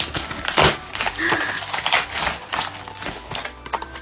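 Packing tape and cardboard being picked at and torn off a large cardboard box by hand: irregular crackling and ripping, with one louder sharp rip a little under a second in.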